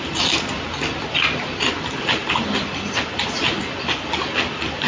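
A person chewing a mouthful of egg curry and rice eaten by hand, faint, with a few wet mouth clicks and smacks a second, the loudest about one and a half seconds in.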